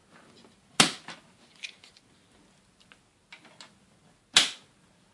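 Hard plastic Playmobil trim pieces being snapped onto a toy fire station's frame: two sharp clicks, one about half a second in and one about four seconds in, with light plastic handling clicks between.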